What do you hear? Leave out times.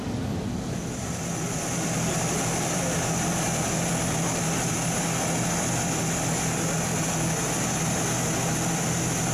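Steady airliner cabin noise inside a parked Boeing 737-700: an even rush of air with a low hum.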